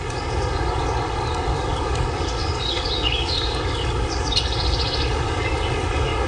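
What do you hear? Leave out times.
Outdoor ambience of a wood.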